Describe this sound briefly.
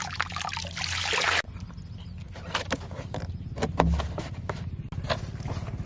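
Water trickling and sloshing in a shallow muddy pool as plastic-bottle fish traps are handled.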